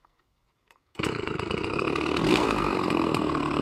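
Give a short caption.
Husqvarna 61 two-stroke chainsaw with a 28-inch Oregon PowerMatch bar.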